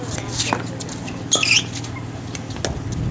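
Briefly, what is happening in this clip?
Paddles striking a plastic pickleball in a fast doubles rally: a string of sharp, irregularly spaced pocks.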